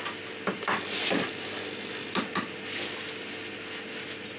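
Handling noise from an LG SJ3 sound bar being turned over and unwrapped on a table: about half a dozen sharp knocks and clicks, the loudest about a second in, over a faint steady hum.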